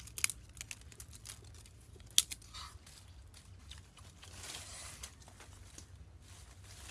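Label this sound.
wood chopping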